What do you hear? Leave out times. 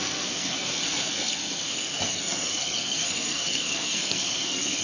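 Rotary water-bottling filler and capper machine running: a steady hiss with a few faint clicks.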